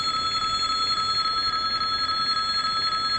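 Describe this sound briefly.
Railway level-crossing warning bell ringing steadily without a break, signalling that a train is approaching and the crossing is closed.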